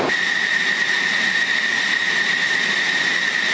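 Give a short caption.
F-16 Fighting Falcon's jet engine spooling up on the ground.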